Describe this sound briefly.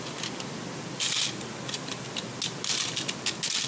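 A 3D-printed PLA gear case being handled by hand on an iPhone 5: faint, irregular plastic scraping, rubbing and clicking.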